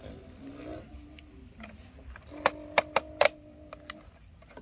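Electric motor of a Huina remote-control toy excavator whirring at a steady pitch for about a second and a half past the middle, with several sharp plastic clicks from its mechanism while it runs.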